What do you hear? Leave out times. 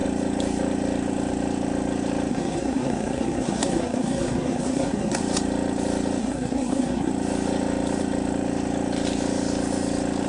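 Airbrush air compressor running steadily, with a regular low pulsing.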